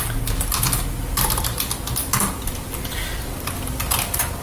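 Typing on a computer keyboard: irregular runs of sharp key clicks as commands are entered in the Vim text editor.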